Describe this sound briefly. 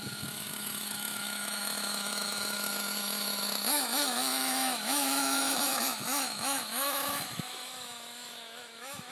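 Nitro engine of a Kyosho Inferno MP7.5 1/8-scale RC buggy running, its throttle blipped in quick repeated revs.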